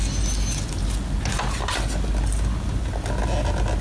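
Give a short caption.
Light clicks and taps from a glue tape runner and card being handled on a cutting mat: a few single clicks.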